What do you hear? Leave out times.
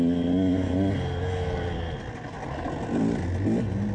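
Two-stroke dirt bike engine under riding load, its pitch climbing and dropping again and again as the throttle opens and shuts and the bike shifts gears.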